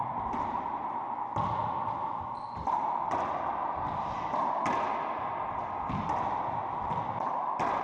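Racquetball being played in an enclosed court: sharp smacks of the ball off racquets, walls and floor, roughly one every second, each with a ringing echo, over a steady hum.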